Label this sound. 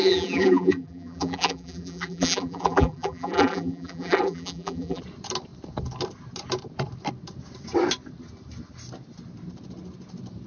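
lathe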